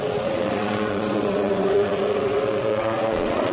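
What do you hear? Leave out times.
Upright vacuum cleaner running over carpet: a steady motor hum whose pitch shifts slightly.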